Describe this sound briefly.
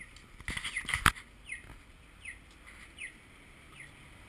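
Baby stroller rolling along a city sidewalk against a steady hum of street noise, with scattered clicks and rattles.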